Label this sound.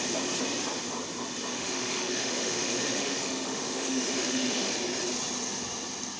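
train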